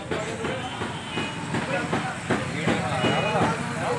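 Indistinct voices of people talking in the background, over a steady low hum.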